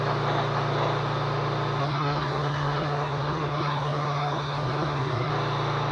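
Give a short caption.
Troy-Bilt 2800 PSI gas pressure washer, its 190cc OHV engine running steadily under load, with the hiss of the high-pressure water jet spraying against a garage door.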